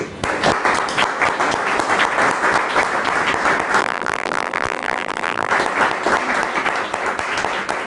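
Audience applause breaking out suddenly and continuing, many separate sharp claps standing out.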